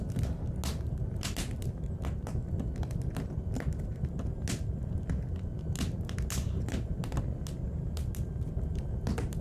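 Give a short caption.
Wood fire in a fireplace crackling: irregular sharp pops and snaps, some in quick clusters, over a low steady rumble.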